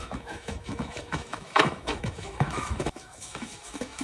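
Ostrich feet thudding irregularly on packed dirt as the birds run and twirl, with one louder knock a little before the middle.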